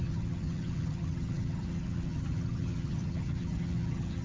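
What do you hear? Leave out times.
Aquarium filter pump running: a steady low hum with water pouring and trickling.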